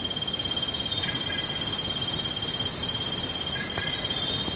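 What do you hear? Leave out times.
Night insect chorus of crickets and other insects, several trilling steadily at different high pitches, with a few faint short calls now and then.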